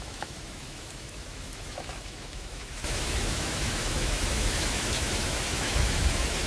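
Steady outdoor hiss with a few faint ticks, getting clearly louder and fuller about three seconds in.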